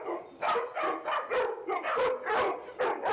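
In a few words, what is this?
dog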